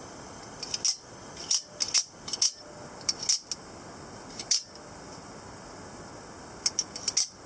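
Double-edged out-the-front automatic knife (Scarab D/E type) being cycled with its thumb slider, the blade snapping out and back into the handle. A string of sharp metallic clicks, about seven loud snaps with lighter clicks before some of them, a pause, then a last quick cluster near the end.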